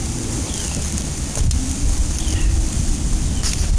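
Low wind rumble on the microphone, with a single sharp knock about two-thirds of the way through.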